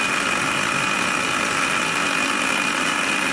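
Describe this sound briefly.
Drill press running, its bit cutting through the steel sword handle, with a steady high whine.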